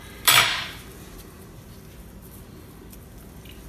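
Metal cutlery set down on a wooden cutting board: a light knock, then a louder clatter about half a second in.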